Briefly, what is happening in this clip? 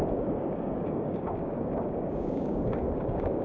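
Steady loud rush of a high-water whitewater creek rapid heard from a kayak running it.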